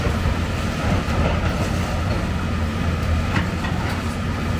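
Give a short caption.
Heavy excavator's diesel engine running steadily, with scattered clanks and knocks of demolition work.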